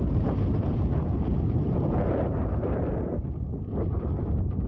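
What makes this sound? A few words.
wind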